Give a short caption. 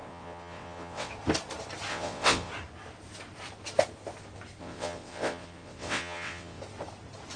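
Leonberger puppy playing on a laminate floor: scattered clicks and knocks of claws and paws, with a few louder scuffling bursts as it tussles with a plush toy.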